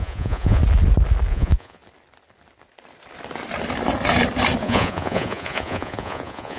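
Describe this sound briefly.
Steady rain falling, a dense hiss of many small drops.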